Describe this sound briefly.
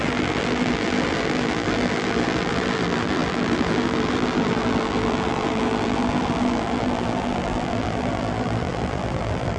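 Diesel engine of a Takeuchi compact track loader running steadily.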